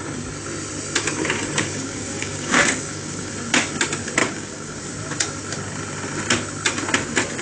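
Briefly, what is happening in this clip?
HP LaserJet Pro M102A laser printer clicking and ticking irregularly, about a dozen sharp clicks with a faint steady whine underneath, as its mechanism stirs after the drum unit has been refitted.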